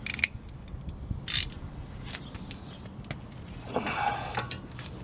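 Metal clicks and scrapes of a socket wrench being fitted onto a brake caliper bracket bolt and pulled on, with a brief scrape about one and a half seconds in and a longer one about four seconds in. The bolt is too tight to break loose with the ratchet.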